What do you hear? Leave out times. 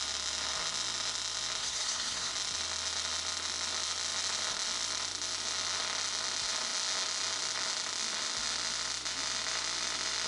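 Electric arc welder laying a continuous fillet weld on a steel T-joint: the arc makes a steady, loud crackling hiss without a break.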